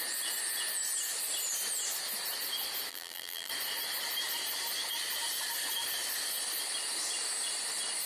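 Insects chirping in chorus: steady high trilling with a short chirp repeating a few times a second.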